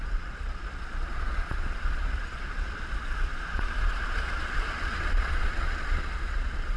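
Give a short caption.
Wind rumbling on the microphone over waves washing across shoreline rocks.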